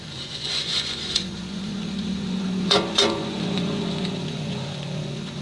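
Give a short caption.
Metal spatula clanking against a wok: a handful of sharp metallic strikes.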